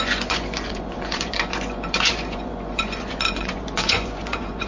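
A black plastic spoon stirring dry rotini pasta, chicken pieces and broth in a glass mixing bowl, clacking and scraping against the glass in irregular strokes, with two sharper knocks about two and four seconds in.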